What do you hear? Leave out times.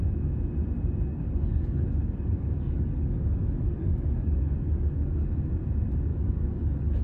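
Airbus A320 cabin noise during the climb after takeoff: a steady, loud low drone of the engines and airflow, heard from a window seat over the wing, with a faint steady high whine above it.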